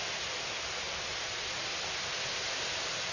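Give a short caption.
Steady rush of water spilling over the dam of a full reservoir that is overflowing.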